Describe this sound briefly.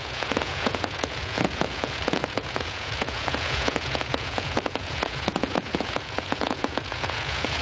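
Fireworks display: a dense, continuous crackling and popping from many bursting shells and crackling stars, at a steady loud level.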